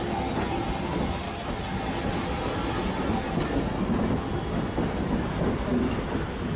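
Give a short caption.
Ty42 steam locomotive rolling slowly past at close range.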